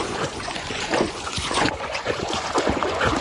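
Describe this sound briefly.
Water splashing and sloshing in a shallow stream as a dog wades and swims through it and a man scoops and throws water with his hands, in many irregular splashes.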